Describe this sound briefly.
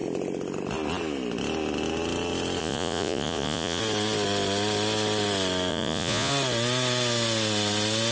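Small two-stroke New Paxton chainsaw running, its engine speed rising and falling again and again.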